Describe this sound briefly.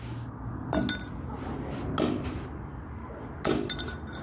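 A plastic toy Calor iron slammed repeatedly onto a concrete pavement.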